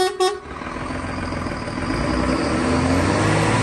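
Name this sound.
truck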